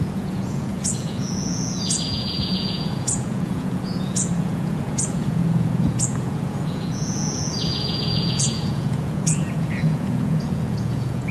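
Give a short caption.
Bird calls.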